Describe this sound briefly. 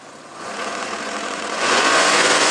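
Drag racing cars idling faintly at the starting line.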